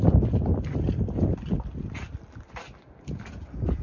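Wind buffeting the microphone: a low rumble, strongest in the first couple of seconds and then easing off.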